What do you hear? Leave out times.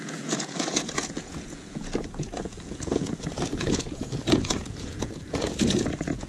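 Clicks, knocks and rustling of a fishing rod, line and clothing as a hooked mackerel is reeled in and lifted into a kayak.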